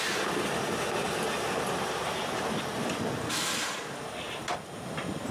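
Small diesel shunting locomotive passing close by, its engine running over the rumble of wheels on rail. Short bursts of hiss about a second apart at the start and about three and a half seconds in, and a sharp click near the end.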